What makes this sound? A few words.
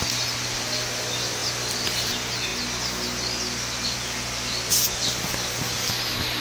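handling noise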